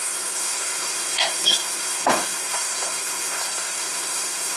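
Chopped onion and peppers sizzling steadily in oil in a frying pan. A few light clicks and clinks come in quick succession around a second and a half to two seconds in.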